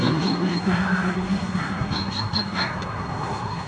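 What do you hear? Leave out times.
Small birds calling in quick runs of three or four short, high chirps.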